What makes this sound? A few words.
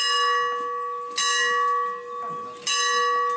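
church bell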